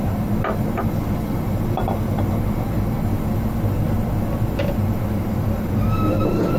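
Steady low hum in the kitchen while oil heats in a wok on a gas stove, with a few sharp clicks. A faint, steady high tone comes in about six seconds in.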